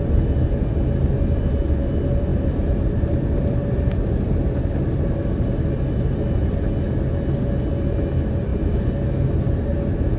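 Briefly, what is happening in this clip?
Airbus A330-300 with Rolls-Royce Trent 700 engines: a steady, loud engine drone and rumble heard on board.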